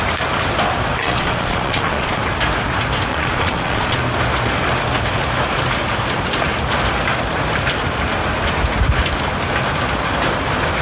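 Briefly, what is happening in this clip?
Light rain falling: a steady soft patter with a few sharper drop ticks.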